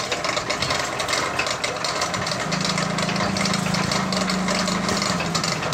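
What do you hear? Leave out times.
Vertical pellet mill driven by a washing-machine motor through a V-belt and pulley, running with a dense rattling clatter from the drive and roller mechanism.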